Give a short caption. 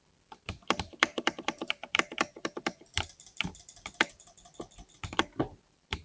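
Typing on a 60% mechanical keyboard with lubed silver linear switches: fast, continuous runs of keystrokes, broken by several short pauses.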